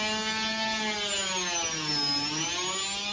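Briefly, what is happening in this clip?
Front-loading washing machine tearing itself apart in an out-of-balance spin: its drum bangs and rattles violently against the burst-open casing.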